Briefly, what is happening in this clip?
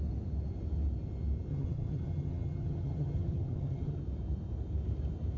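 Embraer E195's GE CF34-10E turbofans heard from inside the cabin, spooling up to takeoff thrust.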